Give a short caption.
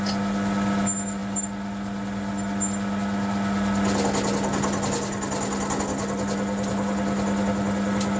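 Mill-drill motor and spindle running with a steady hum while an end mill takes a 0.5 mm cut in steel.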